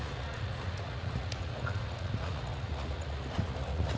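A horse's hoofbeats as it lopes on soft arena dirt, over a steady low rumble.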